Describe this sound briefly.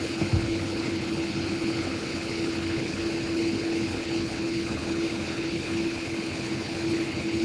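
Several Samsung POWERbot R9350 robot vacuums running together on carpet: a steady whir of suction motors with a strong, even hum and a hiss.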